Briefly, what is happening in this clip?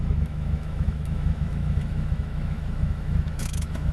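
Turbocharged Honda Prelude four-cylinder engine, heard from inside the cabin. It idles with a low rumble.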